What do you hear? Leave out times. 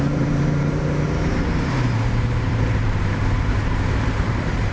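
Turbocharged 5.3-litre V8 heard from inside the cabin while driving.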